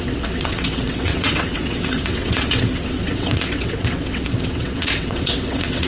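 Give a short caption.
Two eggs frying in oil in a nonstick pan over a gas flame: a steady sizzle with irregular sharp crackling pops, a few louder pops standing out.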